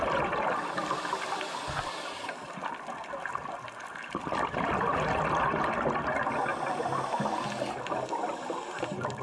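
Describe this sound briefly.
Scuba diver breathing through a regulator underwater: a short, high hiss on each inhale alternates with a longer rush of exhaled bubbles, about five breaths in all.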